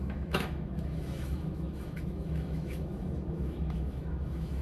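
Handling noises from potting: a sharp knock about half a second in, as of a plastic tray or pot set on the table, then faint scraping and rustling of potting soil, over a steady low hum.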